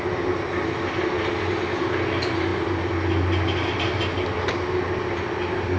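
Schindler 3300 machine-room-less passenger lift travelling down, heard from inside the car: a steady low hum from the drive and the moving car, with a couple of faint clicks partway through.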